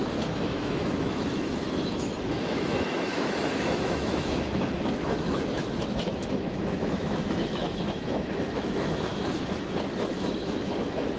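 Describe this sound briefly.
Freight cars of a long mixed freight train, covered hoppers and tank cars, rolling past. Their steel wheels make a steady, unbroken rumble on the rails.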